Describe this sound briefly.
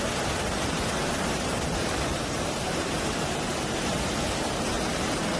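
Sea waves washing over and breaking against a rocky shoreline: a steady rush of surf and foaming water with no single loud crash.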